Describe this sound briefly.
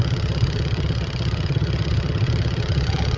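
A small engine running steadily at idle, with a low hum and an even, rapid beat of firing pulses.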